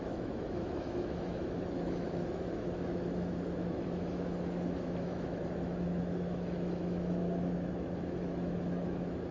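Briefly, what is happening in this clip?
MS Oosterdam cruise ship passing close by.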